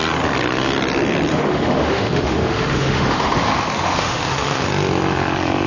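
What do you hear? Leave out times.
Chinese-made motocross bikes racing on a dirt track, their engines revving up and down with the throttle, the pitch climbing in repeated runs as riders accelerate out of turns and shift.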